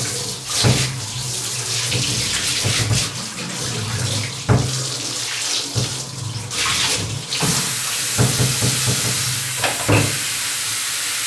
Soundscapes > Indoors
You can hear someone running a bath, that is, filling a bathtub with water. Microphones were placed in the hallway outside the bathroom to capture more ambient sound, and only one microphone was placed directly in the bathroom. This is the Single Track from the Mic that was directly in the Bathroom. However there are the other single tracks and a Mixed-Version although available.
drip, room, Bath, bathroom, liquid, water, roomtone